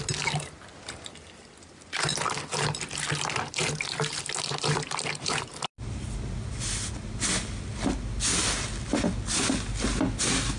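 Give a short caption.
Hands squishing and kneading glossy slime mixed with small clear beads, a dense run of wet crackles, squelches and pops.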